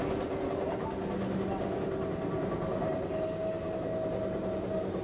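Steam-hauled train moving slowly past at close range, its carriages and locomotive tender rolling by with a steady mechanical noise and a few level humming tones.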